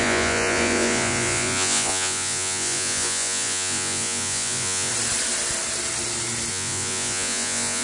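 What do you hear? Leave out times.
Shark upright vacuum cleaner running steadily on carpet with a constant motor hum and whine, crunching and crackling as it sucks up a pile of shredded bits and lint.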